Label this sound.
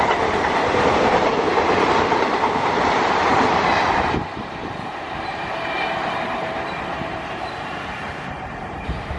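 train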